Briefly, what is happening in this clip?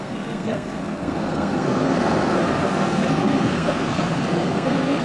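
Steady wash of sea surf on a rocky shore, an even noise that holds at one level throughout.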